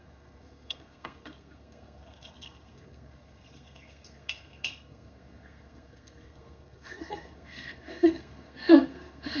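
Knife and fork clicking and scraping against a cut-glass plate while cutting an omelette, with a few light clicks and then three louder, wavering sounds in the last few seconds.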